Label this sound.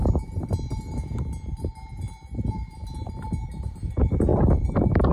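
sheep bells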